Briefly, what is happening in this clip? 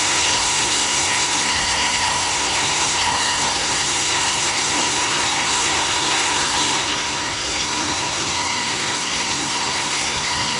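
Band sawmill blade cutting lengthwise through a large teak log, a steady loud saw noise with a constant whine.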